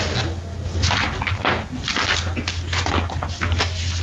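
Paper rustling as pages of a case file are leafed through: irregular short flicks and rustles, one sharper flick about one and a half seconds in, over a low steady hum.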